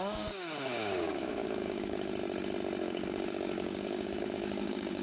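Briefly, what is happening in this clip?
Husqvarna 390 XP two-stroke chainsaw running at high revs with no load.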